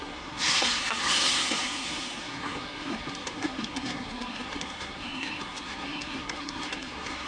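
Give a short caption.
Steady background noise of an industrial area, a low hum with a faint steady whine, with a few sharp clicks of a screwdriver working the screws on the side of a car's glove box.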